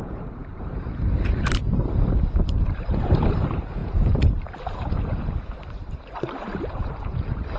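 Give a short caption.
Kayak paddle strokes in the sea.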